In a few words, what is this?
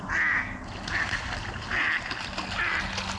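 duck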